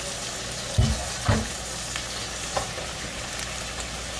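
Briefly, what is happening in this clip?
Salmon croquettes frying in vegetable oil in a cast-iron skillet: a steady sizzle of hot oil.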